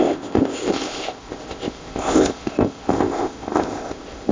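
Cardboard shape cutouts being picked up, slid and set down on a table by hand: rustling scrapes with several sharp light taps spread through it.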